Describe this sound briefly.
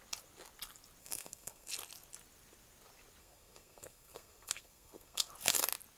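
Close-miked biting and chewing of a fried chicken leg: a scatter of short crisp crunches and crackles.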